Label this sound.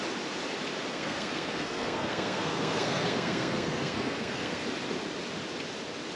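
sea waves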